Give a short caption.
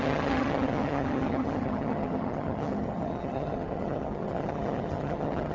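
Suzuki GSX-R1000 K8 sportbike's inline-four engine heard while riding at speed through a tunnel.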